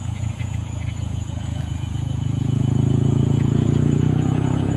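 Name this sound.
dog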